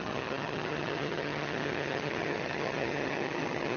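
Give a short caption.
Metro-North M8 electric multiple-unit train pulling out and accelerating away from the platform.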